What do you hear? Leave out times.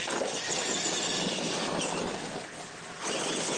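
Retro electric R/C monster trucks driving on dirt: motor and gear whine, with a few sharp knocks.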